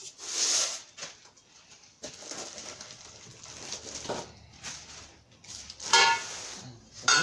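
Plastic-wrapped steel grill leg tubes being handled and fitted together: crinkling plastic film and light knocks of hollow metal tubing, with the loudest rustle about half a second in and a sharp click a little after two seconds.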